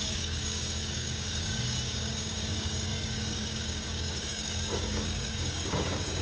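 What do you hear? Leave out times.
Electric power tool working on a concrete pile head: a loud, steady hiss over a low hum.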